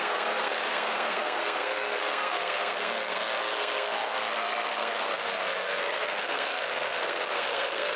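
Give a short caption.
Garden pulling tractor's engine running at high revs under heavy load as it drags a weight-transfer sled down a dirt track.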